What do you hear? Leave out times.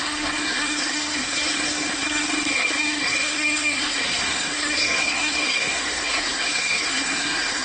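Vacuum cleaner switched on.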